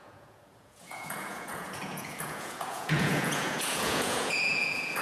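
Table tennis rally: the ball clicking off paddles and table, with short high squeaks of sports shoes on the floor about a second in and near the end.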